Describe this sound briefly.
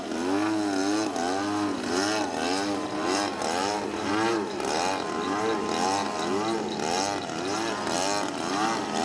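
Engine and propeller of a radio-controlled 89 Slick aerobatic model plane in flight, its pitch rising and falling over and over as the throttle changes and the plane swings past.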